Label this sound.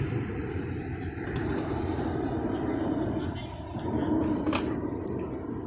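cricket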